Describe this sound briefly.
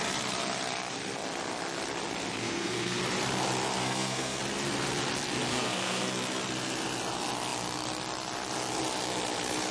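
Several alcohol-burning dirt-track racing go-kart engines running hard at high revs.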